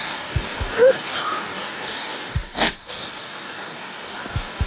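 Steady outdoor background hiss with a bird giving short, high, downward-sweeping chirps several times. Over it come a few soft sniffs and breaths from a girl crying, the sharpest about three seconds in.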